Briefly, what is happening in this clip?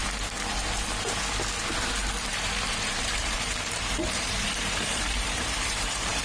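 Chicken pieces frying in oil in a pan, a faint steady sizzle, with a few sharp clicks of the spatula against the pan.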